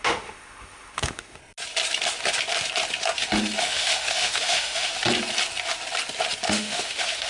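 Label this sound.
shaking food container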